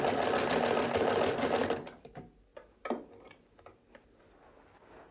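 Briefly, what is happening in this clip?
Hand-operated sewing machine running in two short runs of stitching.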